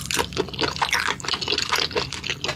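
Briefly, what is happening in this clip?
A person chewing mouthfuls of small octopus in a thick chilli sauce.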